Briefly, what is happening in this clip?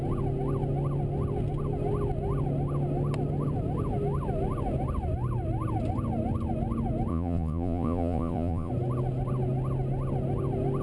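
Renault Clio 2.0 four-cylinder engine running under load, heard inside the cabin; its pitch climbs.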